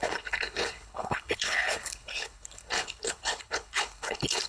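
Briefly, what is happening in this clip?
A person chewing and crunching mouthfuls of rice and Korean side dishes close to the microphone, with many quick, irregular wet mouth clicks and crackles.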